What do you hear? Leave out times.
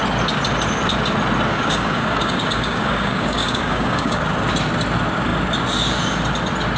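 HO scale model train running along the track, a steady rumble and rattle of its wheels on the rails with the hum of its motor.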